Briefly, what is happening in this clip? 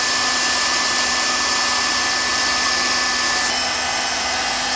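Electric heat gun running steadily, its fan blowing hot air to shrink and seal a heat-shrink butt connector on a wire.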